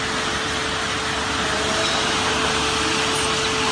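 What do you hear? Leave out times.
Houseboat engine idling steadily, with a steady mid-pitched whine over the low hum.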